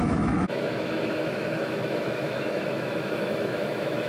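Traeger pellet grill's fan humming steadily with the lid open. A louder low rumble cuts off suddenly under a second in.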